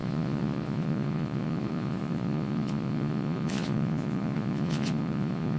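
Steady engine and cabin noise inside an Airbus A330-300 taxiing, a constant low drone with a faint steady hum over it. A few light clicks come around the middle.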